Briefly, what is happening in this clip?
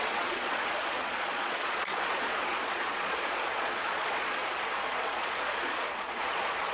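Steady rush of flowing creek water.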